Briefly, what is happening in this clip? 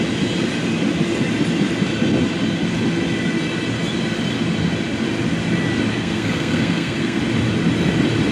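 Freight train passing, its flatcars carrying wind turbine blades and its covered hoppers rolling by with a steady rumble of steel wheels on the rails.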